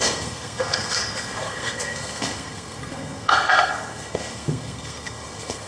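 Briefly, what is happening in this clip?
Wooden drawer parts of an old sewing-machine cabinet being handled and fitted together by hand.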